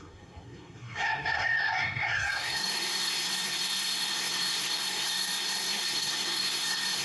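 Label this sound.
power drill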